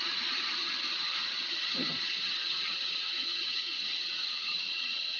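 Food processor motor running steadily with a high whine, spinning a batch of basil pesto.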